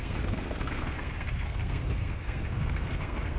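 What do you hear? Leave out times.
Wind buffeting a GoPro action camera's microphone as a mountain bike descends a dirt singletrack, with a steady low rumble from the tyres on the trail. Scattered sharp clicks and rattles from the bike over rough ground.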